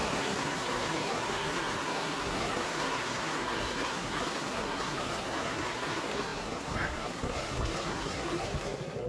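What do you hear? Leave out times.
Steady rush of running water from a brook, with heavy rain coming down.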